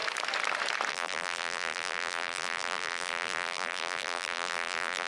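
A large crowd applauding steadily: many hands clapping at once in a dense, unbroken clatter, with crowd voices underneath.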